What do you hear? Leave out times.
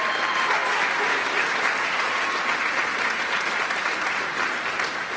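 Many hands applauding.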